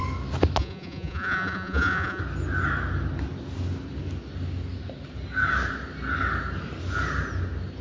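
A crow cawing in two bouts of three short, rough caws. There is a sharp click about half a second in.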